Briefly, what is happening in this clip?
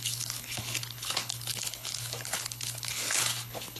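Plastic candy wrappers and a plastic bag crinkling and crackling as they are handled and sorted.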